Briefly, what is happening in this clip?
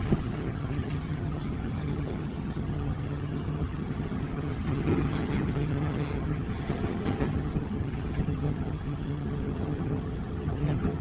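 A TTC subway train heard from inside the front car as it runs along the track: a steady rumble of wheels on rail, with occasional clacks as the wheels pass over rail joints.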